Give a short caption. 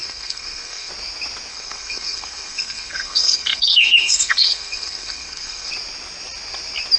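Lawes's parotia calling: several short bursts of rapid, sharp repeated notes, the last a fast buzzy trill, over a steady high-pitched background drone.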